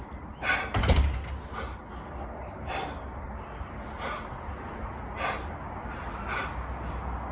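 A man breathing out sharply with each rep of single-arm dumbbell snatches, a short burst of breath about once a second. There is a low thump about half a second in.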